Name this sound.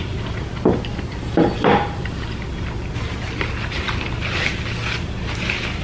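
paper napkin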